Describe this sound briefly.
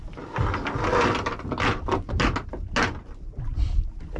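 A wet cast net being gathered and readied at a boat's gunwale: irregular knocks and clatter as the weighted net is handled, with splashing water from the mesh, over a low wind rumble on the microphone.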